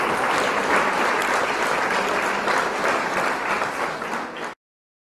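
Crowd applause, a dense, even clatter of clapping, that cuts off suddenly near the end.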